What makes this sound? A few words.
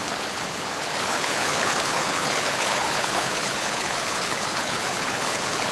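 rain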